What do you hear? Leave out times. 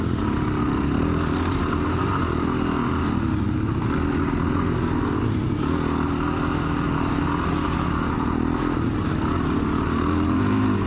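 Suzuki DR-Z400's single-cylinder four-stroke engine running steadily under way on a dirt trail, its pitch wavering a little as the throttle is worked.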